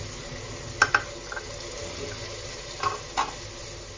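Mutton with garlic, ginger and dried red chillies frying in oil in a pot: a steady sizzle, with a few sharp clicks about a second in and twice more around three seconds.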